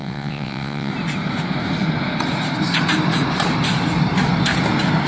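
Tennis ball strikes in a rally on a clay court: several sharp knocks of racket on ball in the second half, the loudest nearly three and a half seconds in, over a steady low rumble.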